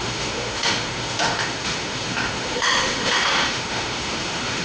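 A small kitchen knife peeling a chunk of squash by hand: about five short, irregular scraping strokes, the loudest near three seconds in.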